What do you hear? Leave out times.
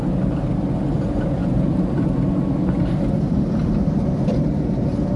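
New Holland 8070 combine harvester running steadily while harvesting, heard from inside the cab: an even drone of the engine and header machinery.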